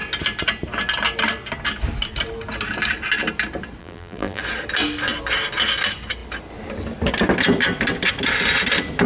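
Steel brackets, bolts and nuts clicking and clinking as mounting hardware is fitted by hand, with one sharper metal clank about four and a half seconds in and a quick run of rapid clicks near the end.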